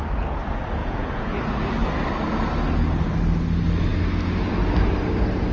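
Road traffic noise over a constant low rumble, with a motor vehicle's engine hum becoming clear from about halfway through.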